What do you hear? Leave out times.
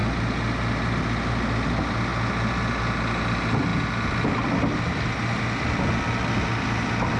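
Caterpillar 953 track loader's diesel engine running under way.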